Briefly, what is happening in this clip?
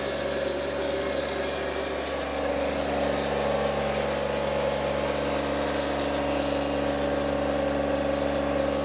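The Yanmar 3TNE82A three-cylinder diesel engine of a John Deere 3215B fairway mower running steadily.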